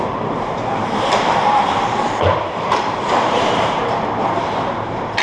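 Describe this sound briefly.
Ice hockey play around the goal: skates scraping across the ice and a series of sharp clacks of sticks and puck.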